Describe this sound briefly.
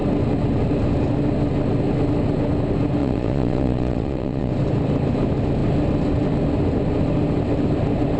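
A Class 14 diesel-hydraulic locomotive's engine running steadily under power, heard loud from inside its cab, mixed with the rumble of the moving train.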